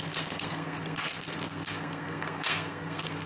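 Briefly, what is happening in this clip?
Clear plastic packing tape being peeled and torn off a cardboard box, crackling and crinkling in irregular bursts, with the cardboard flaps rubbing and scraping as the box is handled. A steady low hum runs underneath.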